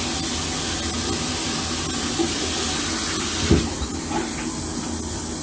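Steady running water, with a single short knock about three and a half seconds in.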